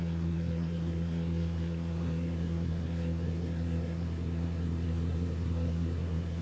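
Beechcraft Baron B55's twin six-cylinder piston engines and propellers running steadily in flight, heard inside the cabin as a constant low drone of several steady tones with a hiss above.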